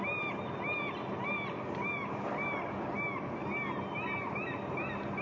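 Gulls calling over and over, short rise-and-fall cries about two a second, several birds overlapping near the end, over the steady low hum of a boat's engine.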